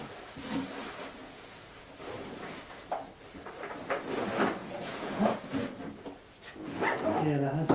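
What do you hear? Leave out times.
A cardboard box being handled and opened, with rustling and knocks.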